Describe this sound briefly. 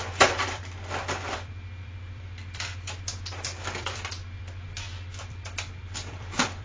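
Small hard-plastic toy accessories (bats, hockey stick, golf club) clicking and rattling as they are pulled from their packaging and set down on a tabletop, in irregular clusters, with a steady low hum underneath.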